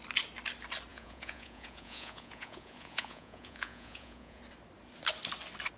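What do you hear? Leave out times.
A puggle crunching veggie stix.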